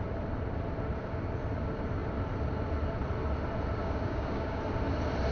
Castellón de la Plana, Castellón, España - Enrique Salom. Train Arrival
Train arrival at Sub Station
1 April 2015, 10:30